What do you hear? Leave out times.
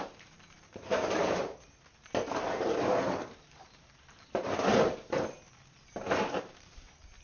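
A shovel scraping manure across a wet concrete floor in about a dozen short, uneven strokes.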